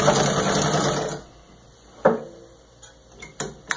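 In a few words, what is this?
sewing machine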